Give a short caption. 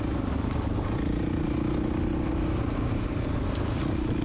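Off-road vehicle engine running continuously as it rides a dirt trail, its pitch rising and falling with the throttle.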